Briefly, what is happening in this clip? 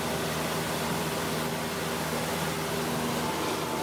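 Light single-engine airplane's piston engine and propeller running steadily at an even pitch, heard inside the cockpit.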